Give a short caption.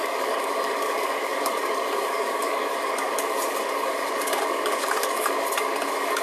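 Sandwich frying in a nonstick pan: a steady gentle sizzle with scattered small crackles and clicks.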